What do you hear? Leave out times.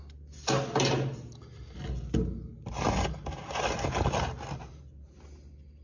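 Scraping and rubbing handling noise as the side engine drain plug, just broken loose, is spun out of the crankcase by hand.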